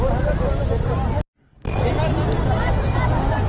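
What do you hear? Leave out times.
Busy street din: many people chattering at once over the steady low rumble of idling motorcycles and traffic.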